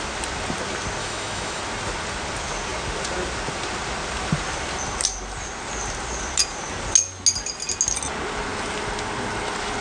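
Glass Red Stripe beer bottle being handled and opened: a few sharp clinks of glass and cap between about five and seven seconds in, followed by a short crackle, over a steady low hiss.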